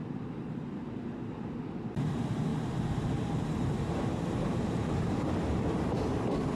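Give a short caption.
Kintetsu electric train running past the platform, its wheels clacking over the rail joints.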